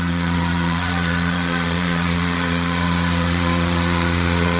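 1993 Grasshopper 721 zero-turn riding mower's engine running steadily at a constant speed while the mower is driven across the lawn.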